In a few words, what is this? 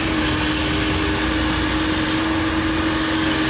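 motor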